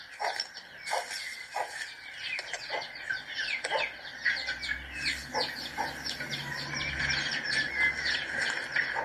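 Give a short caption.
Many small birds chirping, short overlapping calls in quick succession.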